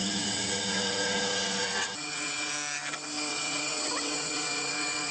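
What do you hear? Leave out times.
A wire wheel on an electric motor's shaft brushing an aluminium Honda Super Cub C50 engine cover clean: a steady scratchy grinding over the motor's hum.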